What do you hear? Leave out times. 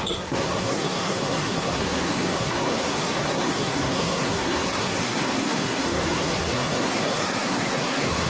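Mountain stream rushing steadily, a continuous hiss of running water.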